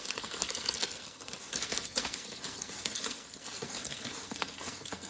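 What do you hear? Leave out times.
Ice cubes poured from a plastic bag into a plastic beach bucket.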